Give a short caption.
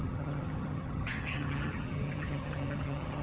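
Kawasaki Ultra 310 jet ski's supercharged four-cylinder engine running steadily at low speed, with a few short sharp clicks.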